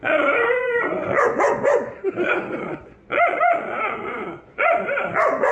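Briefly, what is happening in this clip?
Great Dane puppy 'talking' in play.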